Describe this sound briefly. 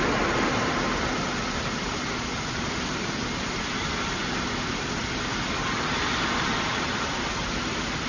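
Steady hiss of factory noise, machinery running.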